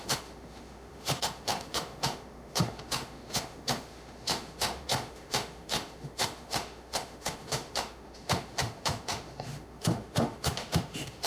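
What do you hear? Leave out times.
Chef's knife chopping peeled garlic cloves on a wooden cutting board. It starts with a few scattered knocks.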